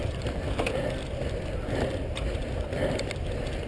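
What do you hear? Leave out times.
Cyclocross bikes ridden over grass and dry leaves: tyres rolling, with the chain and drivetrain rattling and scattered sharp clicks and knocks from bumps.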